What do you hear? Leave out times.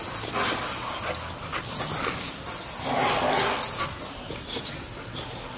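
Two English bulldogs play-fighting face to face, making short, irregular dog noises throughout.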